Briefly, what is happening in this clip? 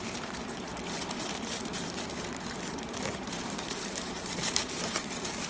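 Crumpled newspaper packing and plastic wrap rustling and crinkling as a cardboard box is unpacked by hand.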